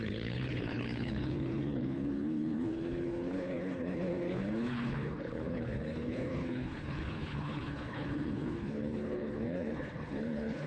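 KTM 300 TPI two-stroke single-cylinder dirt bike engine under hard riding, its pitch climbing and dropping over and over as the throttle is opened and rolled off.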